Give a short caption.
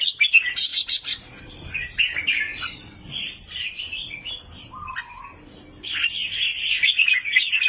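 Albino sooty-headed bulbul (kutilang) chirping and calling.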